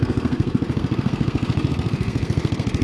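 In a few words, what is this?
lawn tractor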